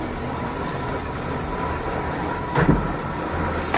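Car engine running at low speed as the car pulls up, with a heavier thud about two and a half seconds in and a few sharp clicks after it.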